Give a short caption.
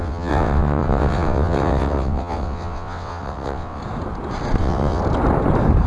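Bicycle tyres rolling over loose gravel and dirt: a loud, steady noise that swells and eases as the bike rides. A few sharp knocks come along the way.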